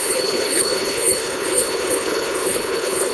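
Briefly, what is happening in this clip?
Electric nail drill with a ceramic bit running with a steady high whine as it grinds old polish off fingernails, with repeated short rasps where the bit bites the nail. Under it runs the steady hum of a nail dust extractor fan.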